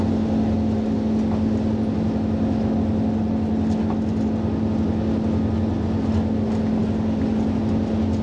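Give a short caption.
Diesel locomotive heard from inside the cab, running steadily with a strong, constant hum.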